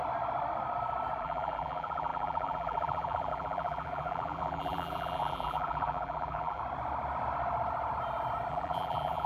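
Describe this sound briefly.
Many vehicle sirens wailing at once, their rising and falling tones overlapping into a dense, continuous warble over a low rumble of engines.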